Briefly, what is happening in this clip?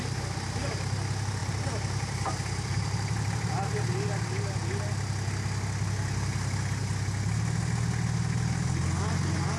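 Nissan Patrol GR Y60 engine running at low revs as the 4x4 crawls up out of a deep muddy rut.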